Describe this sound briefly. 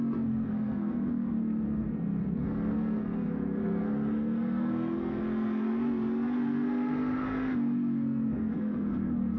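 Street stock race car's V8 engine heard from inside the cockpit, at racing speed.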